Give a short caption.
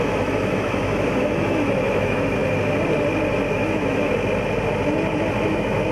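Nilgiri Mountain Railway X-class locomotive standing at the platform, its machinery running with a steady hum and a thin, steady high whine.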